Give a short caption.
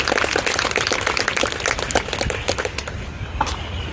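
Audience applauding.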